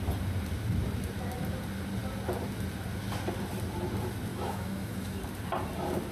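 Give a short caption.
Rava dosa sizzling on a nonstick pan over a full gas flame, with a spatula scraping and tapping against the pan now and then as it is worked under the crisping edge.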